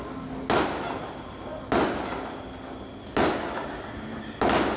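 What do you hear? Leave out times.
Aerial fireworks bursting in a steady series.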